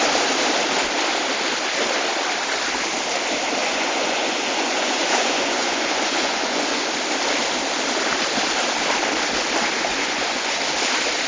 Hel(l) Sea!
Recording of the sound of the Baltic Sea taken on the 17th of April 2021 in Hel, Poland.
Warning! Due to the windy weather, the sound is scrapped sometimes.